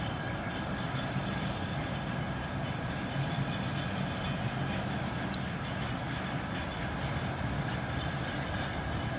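Freight train wagons rolling steadily past on the track, a continuous rumble of wheels on rail with a faint steady high whine over it.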